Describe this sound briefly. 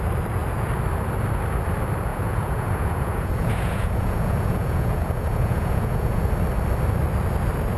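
Steady wind rush and rumble on the onboard GoPro camera of a Skywalker 1900 FPV plane in flight, loudest in the low end.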